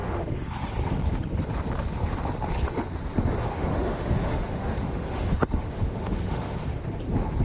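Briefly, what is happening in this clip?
Loud, steady rushing wind noise buffeting a GoPro's microphone as the rider snowboards downhill, mixed with the board sliding over snow.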